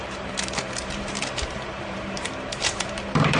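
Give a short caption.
A foil Magic: The Gathering booster pack wrapper crinkling and crackling as it is handled and opened, with cards sliding out.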